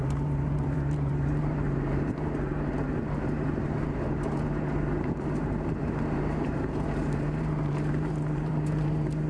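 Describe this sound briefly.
Stock exhaust of an Audi A4 3.0 V6, picked up right above the driver's-side tailpipe while the car drives.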